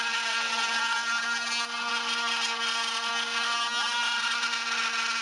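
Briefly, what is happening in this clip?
Homebuilt Arduino/GRBL CNC mill engraving wood: the Foredom flexible-shaft rotary tool spindle runs with a steady whine, while the stepper motors' tones keep gliding up and down in pitch as the axes move.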